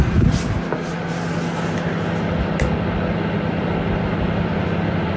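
Sharp microwave oven running with a steady hum and fan noise while it heats a charge of silver to melting. A single sharp click about two and a half seconds in.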